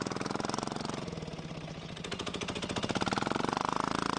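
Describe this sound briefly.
Diesel engine on a kids' mini quad running and pulling as the quad is ridden through mud, heard in several short cut clips.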